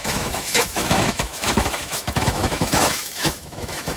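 Footsteps crunching on packed snow, with foam interlocking floor tiles being set down on the snow; irregular soft crunches and thuds, a few a second.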